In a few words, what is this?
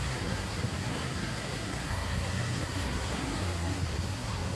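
ambient noise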